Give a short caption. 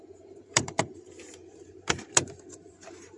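Hard plastic door-trim pieces clicking and tapping as a door-handle cover is handled and pressed onto its clips.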